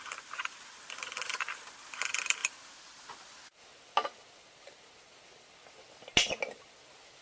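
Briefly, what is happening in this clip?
A metal scriber scratching lines across a tin can's steel lid along a ruler, in several quick strokes.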